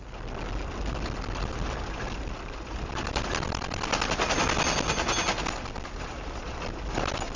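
A car driving on a gravel road, heard from inside the car: a steady tyre rumble with dense, rapid crackling and ticking of stones under the tyres and against the underbody.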